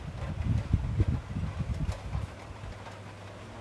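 Wind buffeting a clip-on microphone: irregular low rumbling gusts for about two and a half seconds, then dying down to a quieter rumble.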